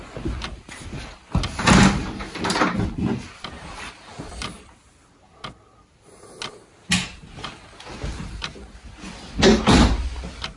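Rummaging through household things: rustling and knocks of doors or drawers being opened and handled, with the loudest knock about nine and a half seconds in.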